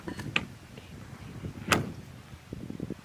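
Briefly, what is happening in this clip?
Handling noises: scattered clicks, knocks and rustles.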